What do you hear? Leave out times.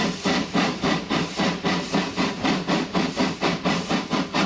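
LB&SCR A1X Terrier tank locomotive.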